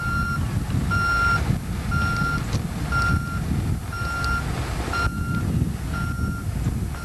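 A heavy vehicle's reversing alarm beeping at a steady pitch, about once a second, over the low rumble of its running engine.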